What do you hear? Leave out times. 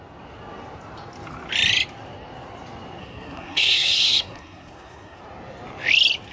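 Asian pied starling calling.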